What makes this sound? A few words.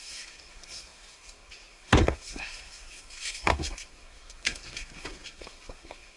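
knocking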